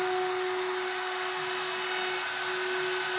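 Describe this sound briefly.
DeWalt router running at a steady high speed while it is slid along a radiusing jig, cutting a radius into a guitar fingerboard.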